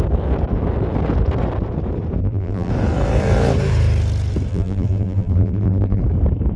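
V-twin touring motorcycle riding past, a deep pulsing engine rumble whose pitch drops as it goes by about three and a half seconds in.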